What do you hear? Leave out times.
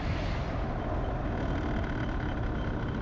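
Motorcycle engine running on the move.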